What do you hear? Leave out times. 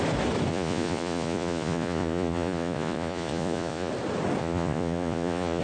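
Concept2 rowing erg's air-resistance flywheel whirring.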